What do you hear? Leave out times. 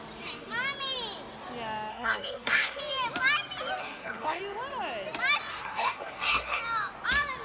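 Young children's high-pitched voices chattering and squealing, rising and falling in pitch and overlapping one another, with no clear words.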